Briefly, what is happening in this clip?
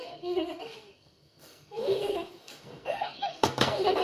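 A young girl laughing in repeated bursts.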